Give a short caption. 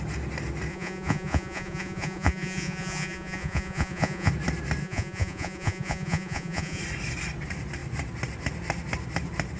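Wheat flour being sifted through a metal sieve: faint rapid rattling and ticking of the sieve, with a steady low hum underneath.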